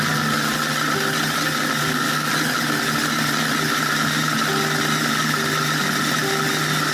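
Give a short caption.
Electric mini food chopper's motor running steadily, its blades churning rolled oats and dried apricots.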